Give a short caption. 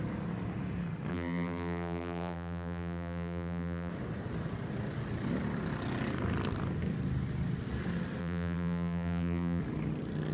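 Motorcycles riding past one after another, engines running steadily, with several louder pass-bys as individual bikes go by.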